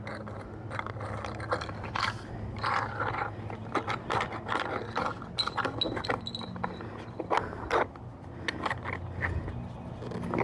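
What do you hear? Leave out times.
Irregular small clicks and scrapes of hard plastic parts being handled and screwed together by hand, as the plastic mounting bracket is threaded onto the solar panel.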